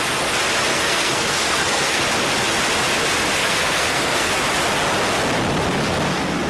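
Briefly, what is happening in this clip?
F/A-18 Super Hornet jet engines at full thrust for a catapult launch off an aircraft carrier deck.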